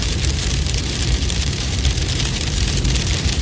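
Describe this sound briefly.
Steady, unchanging noise, strongest in the deep bass with a fainter hiss above it: a brown/white-noise style relaxation track standing in for wind and hail.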